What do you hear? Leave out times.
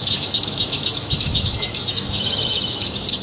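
Steady high-pitched evening insect chorus.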